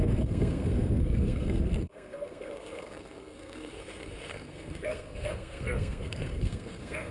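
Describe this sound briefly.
Wind buffeting the microphone of a camera on a bicycle riding over snow-covered ice, under the rumble and crunch of homemade studded road tyres.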